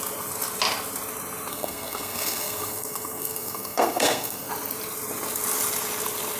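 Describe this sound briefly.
Chicken pieces in onion-tomato-less masala sizzling steadily in oil in a nonstick pan.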